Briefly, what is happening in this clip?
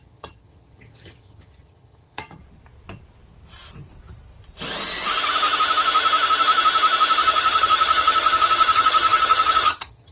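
Ryobi drill spinning a Lister D engine's exhaust valve against its seat with valve lapping paste, lapping the valve in. A few faint clicks as the drill is fitted to the slotted valve top.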